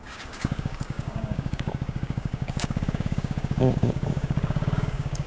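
Motorcycle engine starting about half a second in, then idling with an even low beat. A short voice is heard about three and a half seconds in.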